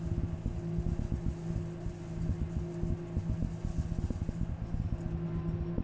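Kubota tractor engine running at a steady speed, loud inside the cab, with a constant irregular clatter of knocks and rattles as the cab jolts over bumpy ground.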